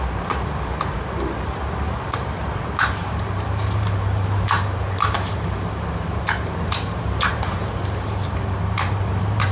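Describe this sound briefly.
Clear water slime being poked and pressed by fingertips, giving sharp wet clicks and pops, about a dozen at irregular intervals, over a low steady hum.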